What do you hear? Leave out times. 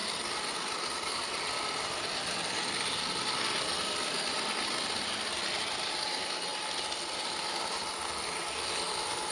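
HO-scale model train running steadily along the track: a constant whirring and rattling of the locomotive's motor, gears and wheels on the rails, heard close up.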